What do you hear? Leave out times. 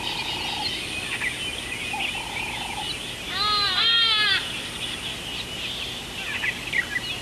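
Wild birds calling: a dense chorus of chirps and whistles.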